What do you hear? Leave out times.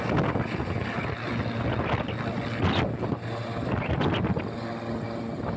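Helicopter running on the ground with its main rotor turning: a steady, loud hum.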